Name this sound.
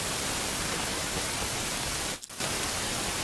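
angle grinder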